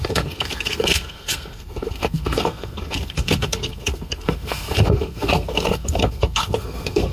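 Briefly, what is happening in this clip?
Plastic socket unit and its cover being handled and pressed into a wall panel: a string of small clicks, taps and scrapes of plastic.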